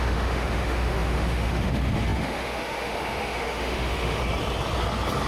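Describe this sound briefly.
Wind rushing over the microphone.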